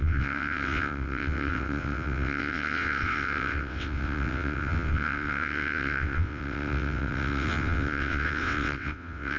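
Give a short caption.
Race ATV engine heard from on board, running hard under load.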